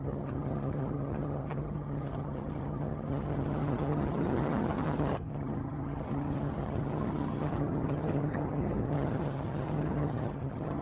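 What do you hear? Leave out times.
Wind buffeting the microphone over the running engine of a Yamaha WR250R, a 250 cc single-cylinder four-stroke, riding along a gravel track.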